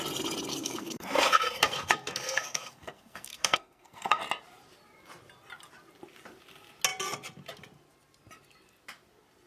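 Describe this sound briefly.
Hot mustard-oil tadka sizzling loudly in dal under an aluminium lid.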